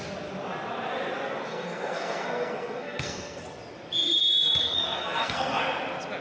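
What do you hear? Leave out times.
Volleyball thuds off hands and the wooden gym floor.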